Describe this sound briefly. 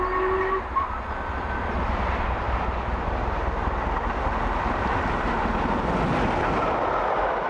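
An LMS Black 5 two-cylinder 4-6-0 steam locomotive, No. 45212, passes at speed with its train.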